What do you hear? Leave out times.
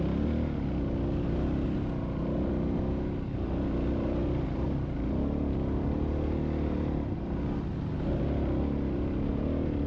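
Dual-sport motorcycle engine running while being ridden, its pitch rising and falling as the throttle revs up and down.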